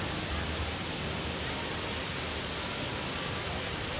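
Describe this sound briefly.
Waterfall: a steady rush of falling water, with a few brief low rumbles beneath it.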